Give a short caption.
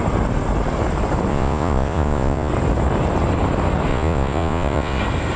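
Jet airliner engines at high thrust, a loud continuous rumble.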